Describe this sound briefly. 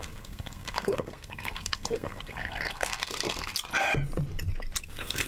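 Close-miked eating of saucy noodles.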